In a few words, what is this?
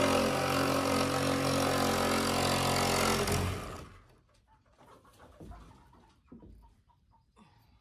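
reciprocating saw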